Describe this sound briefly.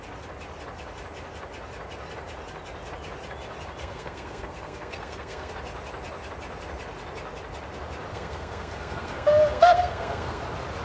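EBT steam locomotive approaching and passing, growing louder as it nears.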